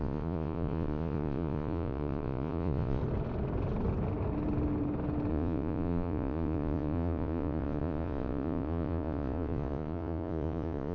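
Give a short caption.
Skid steer engine running steadily under load, heard from the operator's seat, with a hydraulic whine that shifts in pitch as the machine drives and works its bucket.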